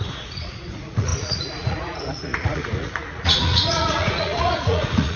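Basketball bouncing on a gym floor, its thumps echoing in a large hall. Indistinct voices from players and onlookers run underneath, louder in the second half.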